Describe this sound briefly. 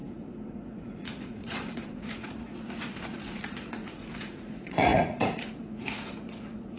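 A cake stand and baking pan being handled on a stone kitchen countertop.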